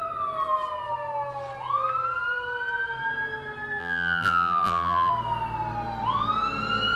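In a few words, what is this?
siren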